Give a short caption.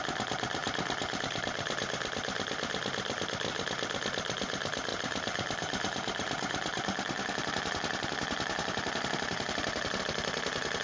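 Sai Hu SH-02 vacuum (flame-licker) model engine running on its wick flame, a fast, even mechanical beat at each stroke.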